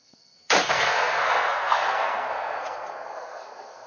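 A single loud muzzleloader rifle shot about three-quarters of a second in, followed by a long rolling echo that fades away over about three seconds.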